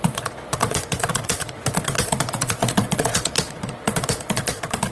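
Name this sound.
typewriter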